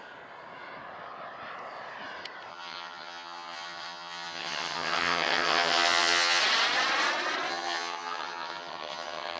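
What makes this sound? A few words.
model jet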